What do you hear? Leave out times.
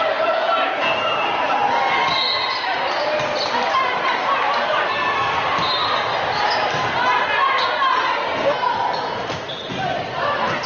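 Live sound of an indoor volleyball game in a large gym: the ball being struck and hitting the hardwood court, short high sneaker squeaks, and players' and spectators' shouts and chatter, all echoing in the hall.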